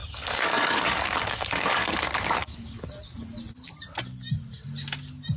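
Snail shells clattering into a metal pan as a basketful is poured in, a dense rattle of many small hard knocks lasting about two seconds. After that, birds chirp repeatedly, with a few single sharp clicks.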